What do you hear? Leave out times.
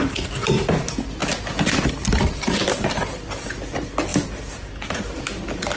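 Cardboard packaging being handled: a printed outer sleeve slid off a box and the brown inner box's lid lifted open, with scraping and rustling of cardboard and a run of irregular knocks and taps.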